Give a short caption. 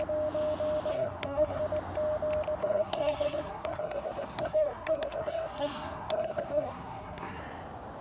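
Morse code (CW) from a portable ham radio transceiver.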